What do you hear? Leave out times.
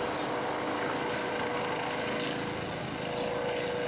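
Police helicopter circling overhead: a steady rotor and engine drone with a held whine that fades and returns as it turns.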